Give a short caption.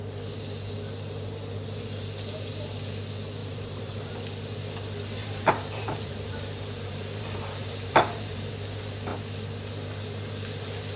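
Crumbed crayfish pieces dropped into hot oil in an electric deep fryer, sizzling steadily.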